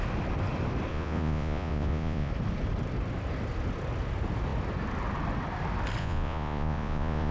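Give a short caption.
Wind rushing over the microphone of a camera on a moving bicycle: a steady low rumble.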